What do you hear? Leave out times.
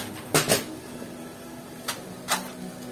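Tiny plastic mini-bricks clicking and rattling against clear plastic trays as they are picked through by hand: a series of short, separate clatters.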